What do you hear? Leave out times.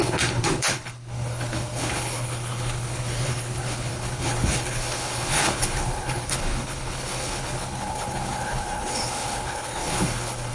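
Electric dog grooming clippers running with a steady hum while being worked over a dog's coat.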